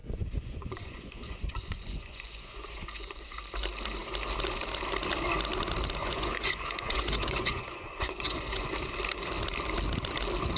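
Mountain bike riding fast down a dirt forest trail, heard from a camera on the bike or rider: wind rumbling on the microphone and tyre noise, with frequent knocks and rattles as the bike runs over bumps.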